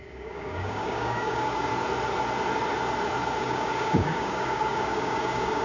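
Cooling fan of a 12 V-to-110 V power inverter spinning up over about a second, then running steadily with a whine, as the inverter takes on a 750-watt lighting load.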